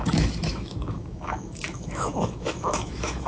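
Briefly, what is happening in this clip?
Close-miked eating: chewing and biting with crunchy bites and many small sharp mouth clicks, with a few louder bites along the way.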